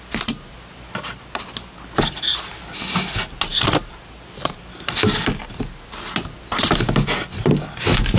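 Handling noise from a camera being picked up and repositioned close to the microphone: irregular knocks, clicks and rustles of hands and clothing against it, two of the knocks louder than the rest.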